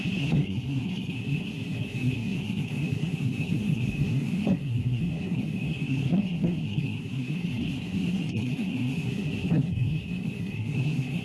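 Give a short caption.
Fireworks shells bursting at a distance: about a dozen sharp booms at uneven intervals, a few in quick pairs. Underneath runs a steady low rumble and a constant high-pitched tone.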